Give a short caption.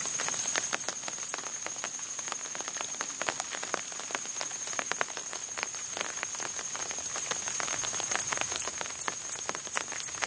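Water dripping and raindrops pattering onto swamp water and leaves, with a steady high-pitched insect drone behind.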